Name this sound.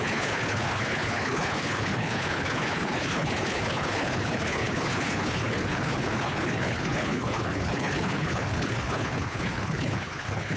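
fireworks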